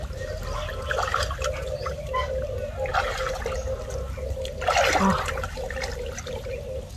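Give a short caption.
Shallow pond water splashing and sloshing as hands work under the surface, in about five separate bursts, with a faint steady hum underneath.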